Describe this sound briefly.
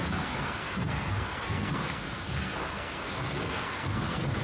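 Radio-controlled 2WD electric buggies racing on a turf track: a continuous mix of motor and tyre noise with frequent short knocks and clatters as the cars land jumps and bump the track edges.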